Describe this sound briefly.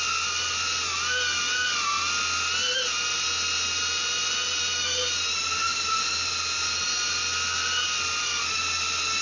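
BetaFPV Aquila16 FPV quadcopter's motors whining steadily in flight, with the pitch dipping and rising a little now and then as the throttle changes.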